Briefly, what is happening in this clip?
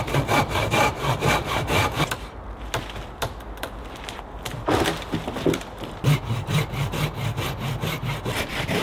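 Curved hand pruning saw cutting through a small tree trunk, in four bouts of quick back-and-forth strokes, with a few single sharp knocks between the bouts.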